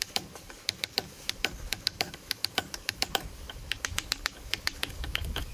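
A steel wood chisel cutting out a lap-joint notch in a timber beam: a rapid, uneven run of sharp clicks and taps, several a second, as the blade bites into the wood and pries out chips.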